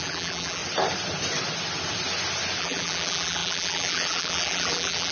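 Spiced onion-tomato masala sizzling steadily as it fries in a kadai while a spatula stirs it, with a brief clink about a second in. The sizzle grows a little louder after the midpoint.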